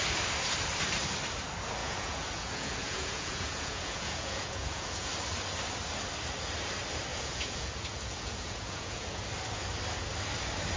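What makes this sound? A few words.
spray wand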